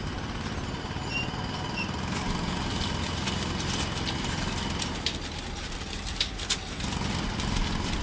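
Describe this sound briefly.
Heavy machinery running with a steady rumble and scattered sharp metallic knocks and clanks.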